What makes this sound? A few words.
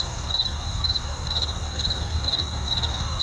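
cricket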